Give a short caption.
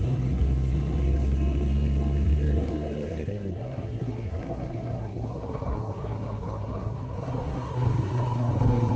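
Motorcycle engine running steadily while riding, heard from the saddle.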